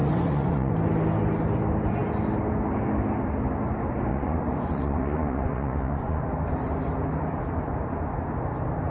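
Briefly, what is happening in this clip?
Steady low rumble of an engine.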